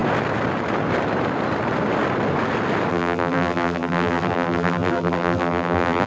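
Steady rush of wind on a phone's microphone while riding a motorcycle in traffic, mixed with engine and road noise; it cuts out for a moment near the end.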